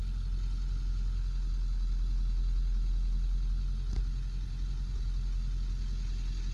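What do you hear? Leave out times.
A 7.3-litre Power Stroke turbo diesel V8 idling steadily, heard as a low hum.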